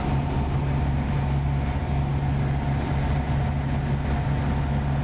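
The engine and propeller of a Tecnam P2002 JF light aircraft, a Rotax 912, running steadily in cruise flight. It is heard from inside the cockpit as a loud, even drone.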